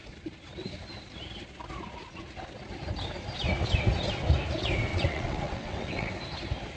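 Birds chirping outdoors: a few faint high chirps, then a quick run of short chirps around the middle, over a low rumble.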